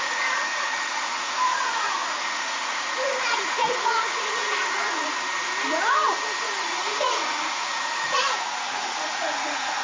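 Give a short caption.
Handheld hair dryer running steadily, blowing at close range onto a board of crayons to melt the wax.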